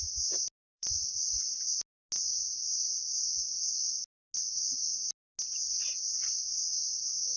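Steady high-pitched buzzing of a chorus of forest insects. The sound cuts out completely for a moment about five times.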